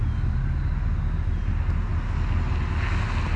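Off-road vehicle engine running steadily at low revs, with a broad hiss of noise swelling near the end.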